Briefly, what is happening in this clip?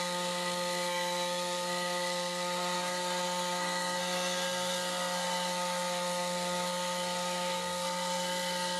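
Corded electric jigsaw running steadily at full speed, pressed against a plastic tub of wet plaster-and-sand mix so its vibration shakes air pockets out of the mould.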